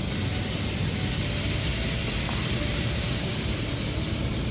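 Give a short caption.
Rain stick (clear sensory tube) held upright, filled beads trickling down in a steady hissing patter that breaks off briefly a few times as the tube is tipped.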